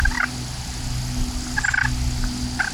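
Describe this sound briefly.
Hen turkey yelping.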